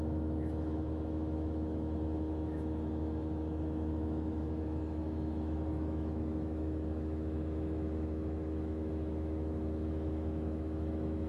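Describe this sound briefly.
Airliner jet engines heard inside the passenger cabin during the climb after takeoff: a loud, steady rumble with a constant droning hum and no change in pitch.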